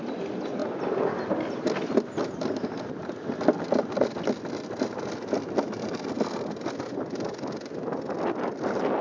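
Summer toboggan sled sliding fast down a stainless-steel trough track: a continuous rattling rumble with frequent sharp knocks as the sled jolts in the metal channel.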